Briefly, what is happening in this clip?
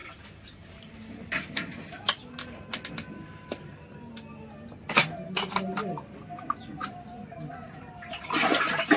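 Aluminium kulfi moulds clinking against one another and against the aluminium pot as they are dipped into and filled with liquid kulfi mix, with a liquid gurgle and splash.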